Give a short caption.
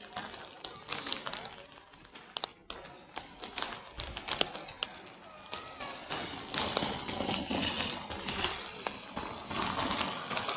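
Footsteps on wet paving stones against street ambience.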